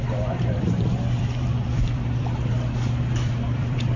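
Bar room ambience: faint voices over a steady low hum, with two sharp knocks, one right at the start and one about two seconds in.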